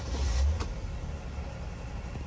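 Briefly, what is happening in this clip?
Mercedes Sprinter van's diesel engine being started: a couple of clicks.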